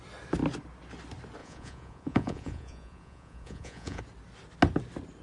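Handling noise as a pair of sneakers is turned and moved around on a shoebox: a few dull thumps and knocks as the shoes are set down and bump the box, the loudest about four and a half seconds in, with soft rustling between them.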